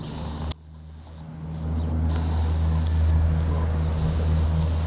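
Steady low engine hum, with a sharp click about three-quarters of a second in, after which the hum drops away and swells back within a second or so.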